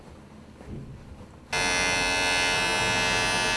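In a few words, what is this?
electric device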